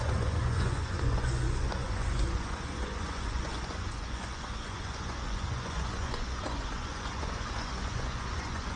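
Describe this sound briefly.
Engine of a small lake passenger boat (a Geneva mouette) running as it pulls away across the water.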